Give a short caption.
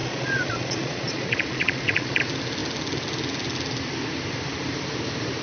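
Small rocky stream running steadily.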